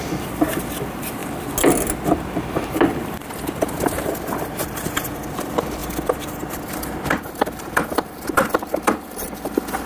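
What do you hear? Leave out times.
Irregular sharp metal clicks and clinks of a ratchet, socket and extension turning out a 10 mm bolt on the intake manifold.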